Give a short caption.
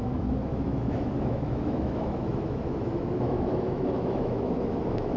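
MTR Island Line train pulling out of the platform, its traction motors whining and rising in pitch as it accelerates, over the rumble of wheels on the rails.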